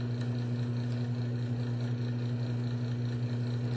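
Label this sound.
electric motor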